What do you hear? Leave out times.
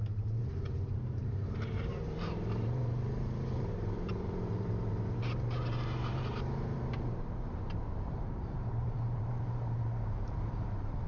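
Pickup truck engine and road noise heard from inside the cab.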